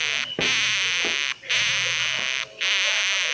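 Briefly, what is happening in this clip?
Baby hamster crying.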